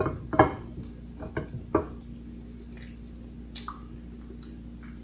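Mouth-only eating of a banana: biting, tearing the peel and chewing. Several short sounds come in the first two seconds, the loudest about half a second in and at two seconds, then only a few faint clicks.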